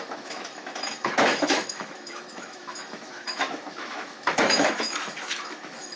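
A German Shepherd making two short noisy sounds about three seconds apart while playing with her toy.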